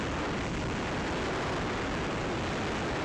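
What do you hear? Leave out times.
Radio-controlled SU-25 model jet in flight, heard from a camera riding in its canopy: a loud, steady rush of wind and engine noise with no distinct tones.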